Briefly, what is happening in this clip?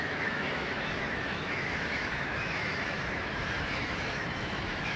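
Wetland bird chorus: many birds calling at once in a dense, unbroken stream of short overlapping calls.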